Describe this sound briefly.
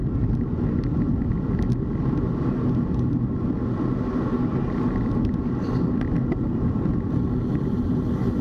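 Steady, unbroken drone of a moving vehicle under way, with a rush of wind noise over it.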